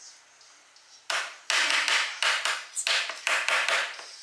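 Spoon scraping cake batter out of a saucepan and tapping it off into a muffin tin. It is a run of sharp scrapes and taps, about two a second, starting about a second in.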